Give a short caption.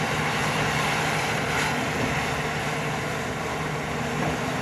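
Caterpillar 352 excavator's diesel engine running steadily under load while the hydraulic arm drives the bucket through soil and rock.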